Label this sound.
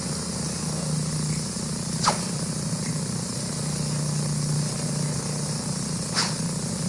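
sword swish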